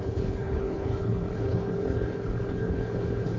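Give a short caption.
Honda 100 hp four-stroke outboard running at wide-open throttle, revs climbing slowly as the boat gains speed toward its top speed.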